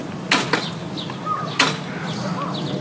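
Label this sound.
knocks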